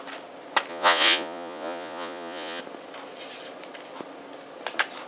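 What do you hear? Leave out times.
Plastic clicks and snaps from a multi-disc DVD case as its hinged disc tray is flipped over.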